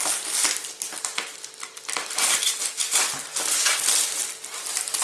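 Plastic wrapping crinkling and crackling as a parcel wrapped in a black plastic bag and clear stretch film is handled and opened by hand.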